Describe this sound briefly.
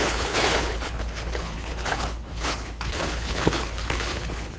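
Plastic wrapping and poly mailer bags rustling and crinkling as they are handled and packed into a fabric duffel bag, in irregular bursts with a few sharper crackles.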